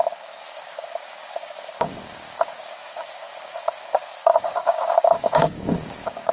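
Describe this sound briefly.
Small metal fly-reel parts clicking and scraping as they are handled and a screwdriver turns a small screw, in uneven clusters of light clicks.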